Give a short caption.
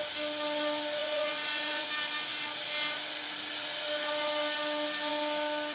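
CNC router spindle running with a steady whine over a high hiss as its bit carves a relief pattern into a wooden door panel.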